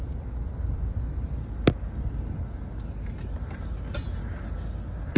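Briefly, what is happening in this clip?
Steady low rumble with two sharp knocks.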